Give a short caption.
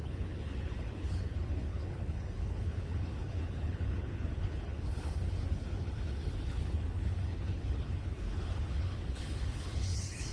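Union Pacific double-stack intermodal freight train rolling past, its container well cars making a steady low rumble on the rails.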